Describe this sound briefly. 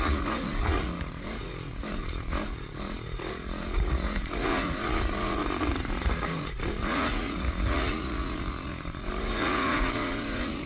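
Pit bike's 150cc single-cylinder engine ridden hard, revving up and falling back again and again, its carburettor fitted with too small an idle jet. Wind rushes over the helmet-mounted camera throughout.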